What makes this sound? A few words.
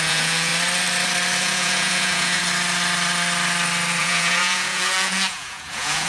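oscillating tool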